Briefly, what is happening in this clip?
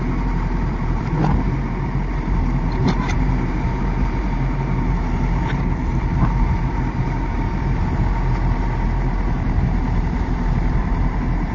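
JCB 3DX backhoe loader's diesel engine running steadily with a constant whine while the backhoe arm works in brush.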